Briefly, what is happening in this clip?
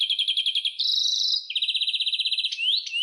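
European greenfinch singing.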